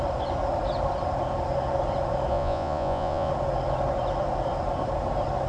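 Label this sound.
birds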